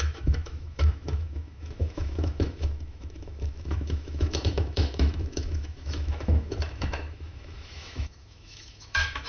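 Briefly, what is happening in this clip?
Hands working the wiring inside an open ATX computer power supply.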